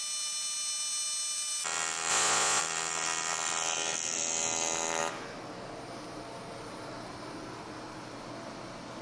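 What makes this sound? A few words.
welding arc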